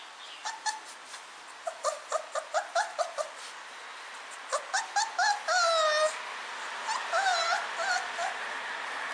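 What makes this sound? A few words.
puppy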